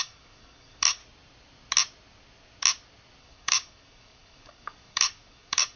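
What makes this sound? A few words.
paintball marker trigger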